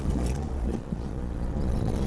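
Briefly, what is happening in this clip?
A car moving off from a standstill, heard from the car itself.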